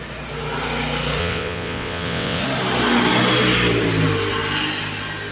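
A motor vehicle's engine swelling to its loudest about three seconds in, its pitch dropping, then fading away.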